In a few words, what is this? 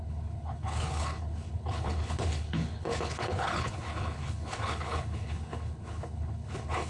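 pen on cardboard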